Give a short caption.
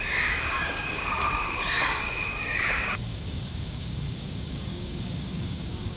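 Woodland ambience.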